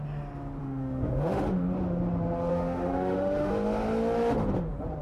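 Ferrari 430 Scuderia's V8 through a Capristo straight-pipe exhaust with the valves open, accelerating hard, heard from inside the cabin. The engine note climbs steadily for about three seconds, then drops sharply near the end at an upshift.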